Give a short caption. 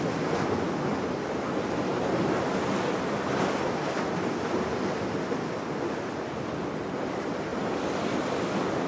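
Steady rushing of sea water and waves, with wind buffeting the microphone.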